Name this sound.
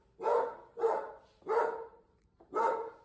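dog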